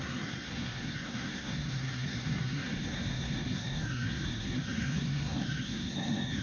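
Cordless drill with a 1/2-inch bit boring out the mounting hole of an air shock absorber. The motor runs steadily under load while the bit squeals in the hole, the squeal wavering up and down in pitch from about halfway through.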